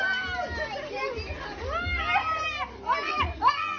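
A group of children shouting and squealing excitedly over one another, high-pitched voices rising and falling, with adult voices mixed in.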